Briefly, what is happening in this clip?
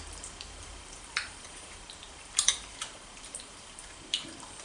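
Metal spoon clinking and scraping against a white ceramic plate while scooping up curry rice: a handful of light, sharp clinks spread apart.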